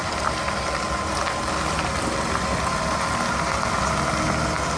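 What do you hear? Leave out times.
Ford F-150 pickup towing a small travel trailer creeping in at low speed, a low engine and tyre hum growing slightly louder as it comes closer, with light hail pattering as a steady scatter of small ticks.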